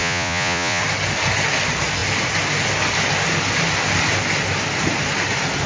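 Steady background hiss with a faint low hum and no distinct events: room noise.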